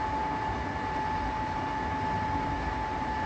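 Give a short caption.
Odakyu 8000 series electric train standing at the platform, its equipment giving a steady high hum over a steady rush.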